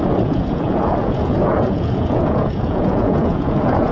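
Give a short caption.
Wind buffeting the microphone of a bicycle-mounted camera while riding, a low rumbling noise that swells and falls in gusts.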